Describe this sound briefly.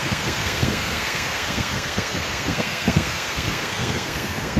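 Wind gusting irregularly across a phone microphone, with the steady rushing hiss of a river flowing around boulders underneath.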